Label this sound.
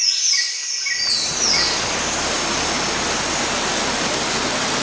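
swamp buggy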